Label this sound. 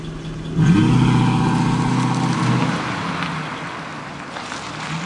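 car engine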